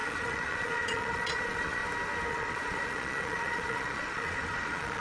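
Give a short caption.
Steady whir and hum of a kitchen fan over a soft hiss of brioche-dough pieces frying in oil at 180 °C.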